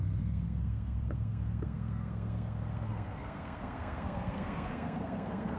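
A road vehicle going by: a steady low engine hum for the first three seconds, then a swell of tyre and road noise that peaks four to five seconds in.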